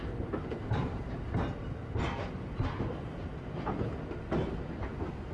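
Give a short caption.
Grain hopper wagons of a narrow-gauge grain train rolling past, their wheels knocking over the rail joints in a regular clickety-clack over a steady rumble.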